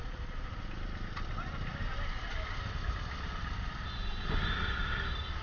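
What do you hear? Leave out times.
Steady low rumble of slow, jammed street traffic of motorcycles, scooters and rickshaws, heard from a scooter moving at walking pace.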